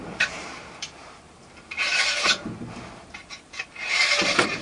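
Knife blade scraping gravel and dirt out of a metal gutter channel: two spells of rasping scraping, about two seconds in and again near the end, with a few small clicks between.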